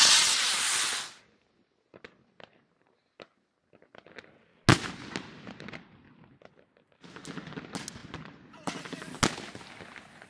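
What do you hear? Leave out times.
Fireworks going off.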